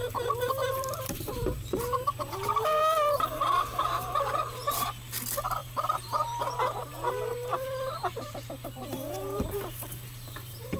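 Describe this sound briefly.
Domestic hens clucking in runs of short calls.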